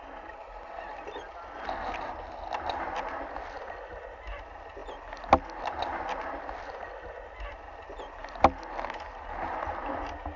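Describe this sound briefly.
Muffled underwater sound in a canal: a steady low rumble under gurgling water movement.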